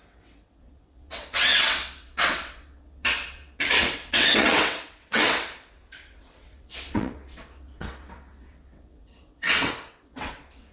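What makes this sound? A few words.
power drill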